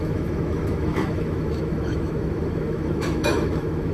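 Fork and utensils clinking against a plate during a meal: one clink about a second in and two louder ones close together a little after three seconds, over a steady background hum.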